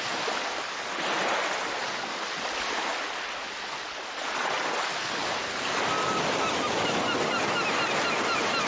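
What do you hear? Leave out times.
Ocean surf washing in and out.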